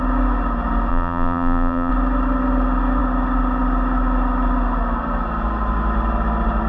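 Off-road vehicle engine running at steady revs under load while climbing soft sand, with a continuous rush of driving noise.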